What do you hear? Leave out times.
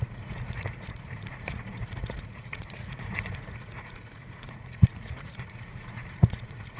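Mountain bike ridden over a rough dirt trail: a steady dull rumble from the tyres and the ride, with sharp knocks and rattles now and then as the bike hits roots and rocks.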